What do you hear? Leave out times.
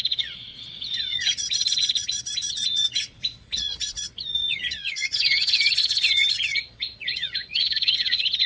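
Bird-lure recording of prinias (prenjak) chattering noisily together with common iora (cipoh) calls.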